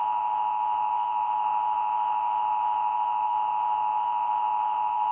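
Broadcast bars-and-tone test tone: a loud, steady beep at a single pitch near 1 kHz, the signal that goes with colour bars when a TV feed drops out. It cuts off abruptly near the end.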